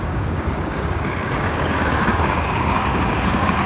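Hornby OO-gauge Flying Scotsman model train running past on its track: the whir of the small electric motor and wheels on the rails, growing louder over the first couple of seconds as the train comes close.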